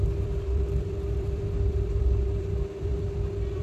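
Steady background hum holding one even tone, over a low, uneven rumble.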